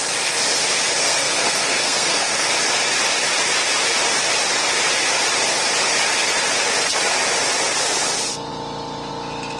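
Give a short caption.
Air blower running, a steady rushing hiss of the air jet that keeps a marble floating.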